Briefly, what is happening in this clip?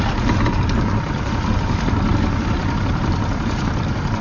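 A boat's outboard motor running steadily, a low rumble with a constant whine, while the boat trolls.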